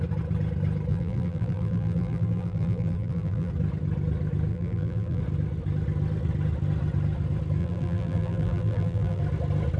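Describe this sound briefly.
Tuned Nissan GT-R R35's twin-turbo V6 idling steadily.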